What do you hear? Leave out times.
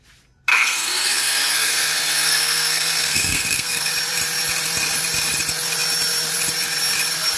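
Electric angle grinder with a cutting disc cutting through a steel flat bar held in a vise.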